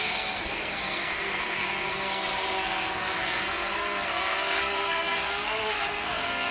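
DJI Mavic Air quadcopter's propellers whining as it climbs just after takeoff: a steady stack of tones that wavers slightly in pitch.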